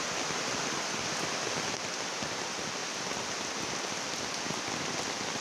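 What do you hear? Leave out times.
Steady rain falling on garden plants and paving: a dense, even hiss of drops with fine individual patters.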